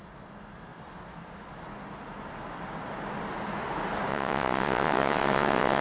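New York City Subway IRT train coming in on the far track of an underground station. Its rumble and wheel noise grow steadily louder for about five seconds, then hold loud as the cars run past.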